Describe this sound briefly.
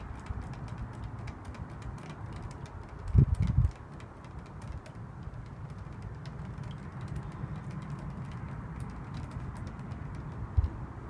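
A thin wooden stick stirring buffer powder into water in a plastic cup, giving faint, quick clicks as it taps the cup wall.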